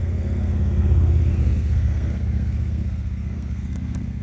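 Car engine and road noise while driving, a low steady engine hum that swells to a peak about a second in and then eases off.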